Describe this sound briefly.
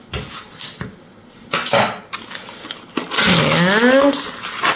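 Plastic shrink wrap on a cardboard trading-card box being cut with scissors and torn off by hand, crinkling and tearing in scattered bursts.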